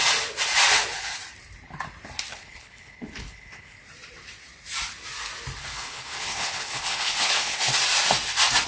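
Fine table salt pouring from a cardboard carton into an empty enamel stockpot. It comes as a grainy hiss in two long pours, with a few light knocks between them.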